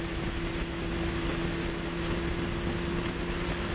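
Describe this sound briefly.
Motorcycle cruising steadily at highway speed: an even engine hum that holds one pitch under a continuous rush of wind and road noise.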